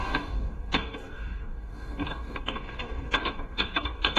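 Irregular small metallic clicks and clinks from the gears and counterbalance shaft inside the open crankcase of a Yanmar L100-clone air-cooled diesel, as they are turned and shifted by hand to line up the counterbalance gear's timing marks. The clicks come more often in the second half.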